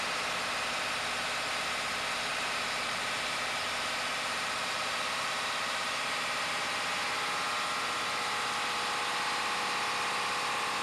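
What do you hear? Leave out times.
Mitsubishi marine diesel engine running steadily, heard up close in the boat's engine compartment.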